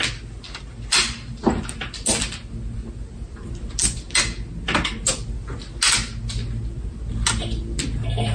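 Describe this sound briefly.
Mahjong tiles clicking against one another as they are picked up and set into a two-layer wall against a plastic rack.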